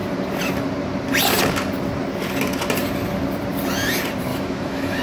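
Axial SCX24 micro RC crawler creeping over rocks, its small electric motor and gear drivetrain whining faintly and steadily. A brief loud scrape of tire or chassis on rock comes about one and a half seconds in, and two sharp clicks follow about a second later. Faint high squeaks come near the end.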